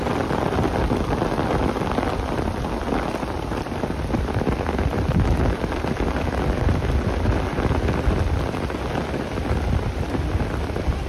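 Steady rain falling on wet pavement and grass, a dense, even hiss of countless small drops.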